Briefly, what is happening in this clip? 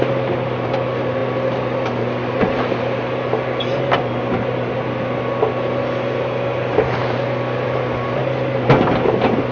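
Hyundai hydraulic excavator's diesel engine running steadily.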